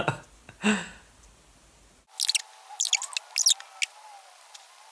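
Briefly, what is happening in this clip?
A man's laughter played sped up, so it sounds high and chirpy.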